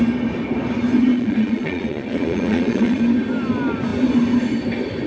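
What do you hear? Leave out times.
Indian Railways express train coaches rolling past close by, their wheels clattering over the rails.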